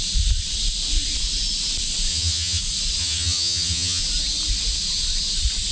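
A chorus of cicadas buzzing, a steady, high, hissing drone without breaks, with an uneven low rumble underneath.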